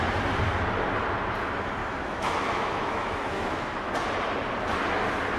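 Ice hockey play: skate blades scraping the ice in a steady hiss, broken by a few sharp knocks from sticks, puck or boards, over a faint steady hum of the rink.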